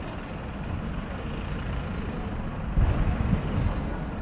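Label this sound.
traffic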